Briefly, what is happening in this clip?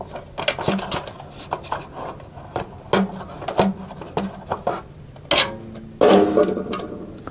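Irregular plastic clicks, taps and rattles of a small gas engine's Quad-Clean air-cleaner cover being unclipped and its foam pre-filter and paper filter lifted out.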